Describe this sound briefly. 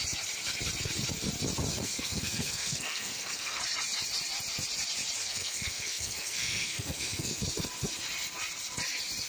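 Compressed air blowing from an air hose over a freshly washed car battery to dry it.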